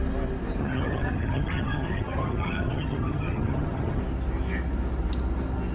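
Outdoor city ambience: a steady low rumble of traffic under indistinct voices talking.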